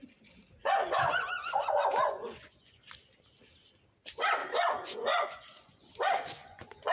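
A dog barking in bouts of several barks each: a run about a second in, another about four seconds in, and more near the end.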